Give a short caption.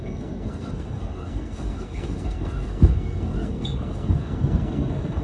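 R46 subway car running along the track, heard from inside.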